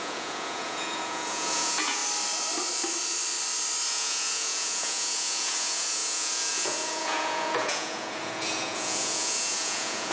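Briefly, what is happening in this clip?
Hydraulic forming machine working a stainless steel cylinder: its hydraulic power unit runs with a steady whine.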